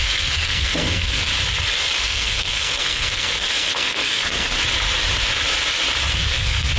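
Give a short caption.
Diced venison searing in hot rapeseed oil in a cast-iron Dutch oven, giving a steady sizzle, with a few light knocks of a wooden spoon as the meat is stirred.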